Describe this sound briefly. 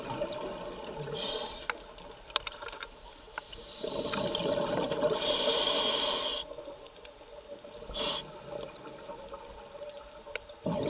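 A scuba diver breathing through a regulator underwater.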